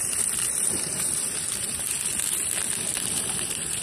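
Trout frying in a small pan over a backpacking canister stove: a steady sizzle with small pops and crackles.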